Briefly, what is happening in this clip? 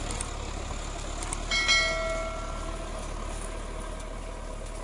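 Sonalika RX 55 tractor's diesel engine running steadily under load as it pulls a mouldboard plough through the soil.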